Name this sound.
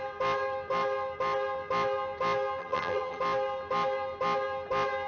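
car alarm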